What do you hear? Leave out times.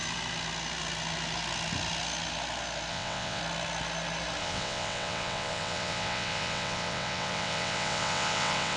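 De Havilland DHC-2 Mk III Turbo Beaver's PT6A turboprop engine running at taxi power, a steady turbine whine over the propeller's sound.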